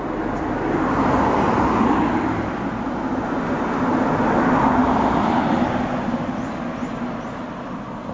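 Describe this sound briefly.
Road traffic passing.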